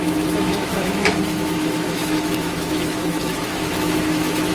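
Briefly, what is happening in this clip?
Milkfish simmering in its sauce in a nonstick pan, the liquid bubbling steadily with a couple of small pops, over a steady hum.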